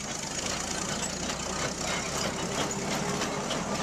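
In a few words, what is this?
truck engine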